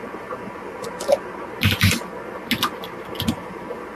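Computer keyboard keystrokes: a few scattered, faint taps, the loudest a close pair about two seconds in.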